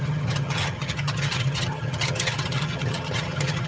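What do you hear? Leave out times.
Crinkling and rustling of a plastic-wrapped gift as it is handled and turned over, in short irregular crackles, over a steady low hum.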